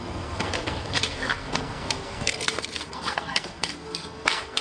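A wooden pestle pounding and crushing ingredients in a clay mortar: repeated uneven knocks, about three a second.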